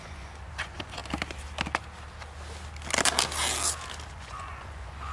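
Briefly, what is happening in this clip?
Knife point stabbing and slitting the plastic film lid of a food tray, a scatter of sharp clicks and crinkles.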